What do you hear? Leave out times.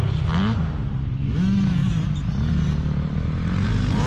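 Dirt bike engine revving up and down while riding a motocross track, its pitch climbing and falling as the rider works the throttle and gears.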